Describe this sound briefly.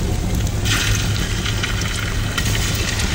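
Wood fire crackling under a frying pan of hot oil.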